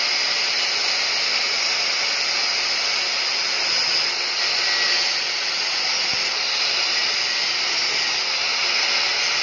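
Angle grinder with a thin disc grinding away the excess of a stainless steel ring fitted over a bicycle frame's head tube: a steady, high-pitched hiss of the disc on metal.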